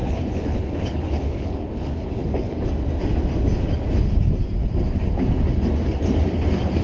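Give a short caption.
Covered hopper cars of a long freight train rolling past close by: a steady rumble of steel wheels on the rails.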